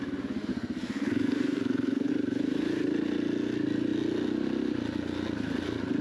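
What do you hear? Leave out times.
Dirt bike engine running under way, its pitch rising and falling as the throttle is opened and eased off.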